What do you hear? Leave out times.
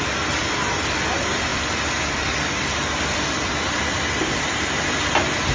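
Woodmaster WM-2000BI automatic dowel drilling, glue-injecting and dowel-inserting machine working over a steady din of workshop machinery.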